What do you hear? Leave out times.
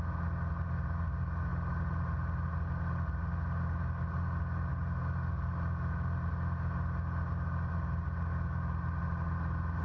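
Light single-engine propeller airplane's piston engine and propeller running steadily, heard from inside the cockpit as a constant drone.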